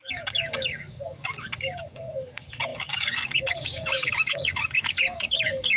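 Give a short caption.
Budgerigars chattering, in bursts of rapid warbling chirps and squawks.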